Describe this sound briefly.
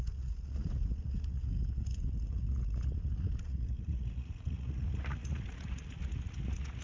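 Wind noise on the microphone and the rumble of a bicycle ridden over a dirt trail.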